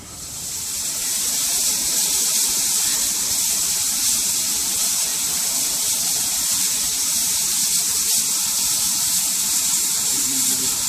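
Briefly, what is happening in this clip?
Steam locomotive blowing off steam.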